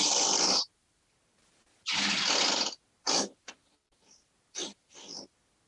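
A woman's stifled, breathy laughter into a headset microphone: a long exhale at the start, another about one and a half seconds in, then a few short puffs of breath that cut in and out.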